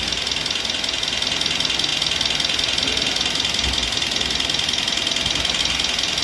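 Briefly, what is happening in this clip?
A machine running steadily, with a fast, even pulsing and a high whine over a low rumble.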